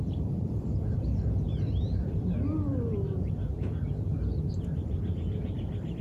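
Birds chirping, with a quick trill around four and a half seconds in, over a steady low rumble. A single cat meow rises then falls about two and a half seconds in.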